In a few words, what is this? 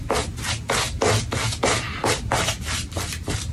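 shaving brush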